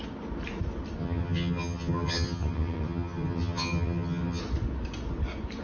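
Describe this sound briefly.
Metal spoon and chopsticks clinking and tapping against ceramic bowls and a pan during a meal: scattered light clinks, a few ringing briefly.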